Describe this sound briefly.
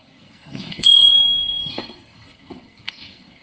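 Knife chopping chicken on a large metal platter.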